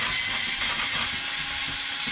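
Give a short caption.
Cordless electric screwdriver running to back out bolts from an RC truck's rear end.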